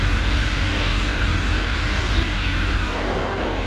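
Robin DR400 light aircraft's piston engine and propeller running steadily, heard from inside the cockpit, easing slightly in level near the end.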